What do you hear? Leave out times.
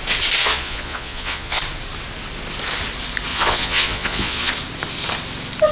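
Newspaper crackling and rustling in short bursts under a five-week-old Border Collie puppy as it wriggles on its back and mouths a finger.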